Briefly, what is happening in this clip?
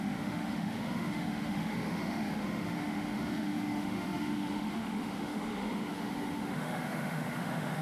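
Tractor engine running steadily with the fan of a tractor-mounted airblast orchard sprayer blowing spray mist.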